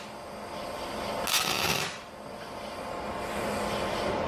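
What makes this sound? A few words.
MIG welder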